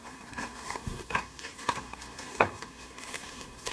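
Flower stems and foliage being handled and pushed into a floral arrangement: scattered soft rustles and light taps, with one sharper click about two and a half seconds in.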